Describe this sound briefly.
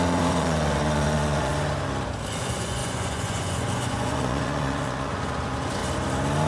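1972 Case 1150 crawler loader's engine running under load while it digs and shoves dirt, the revs sagging and climbing back several times as the bucket works.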